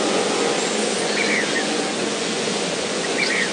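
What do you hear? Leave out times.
Outdoor ambience.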